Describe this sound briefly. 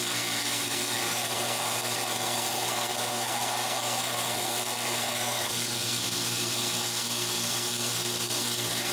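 Belt grinder running with a 5160 steel knife blade held against the belt.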